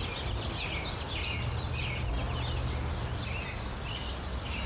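Several songbirds chirping and singing, many short overlapping calls, over a faint steady low background noise, with a soft low thump a little over two seconds in.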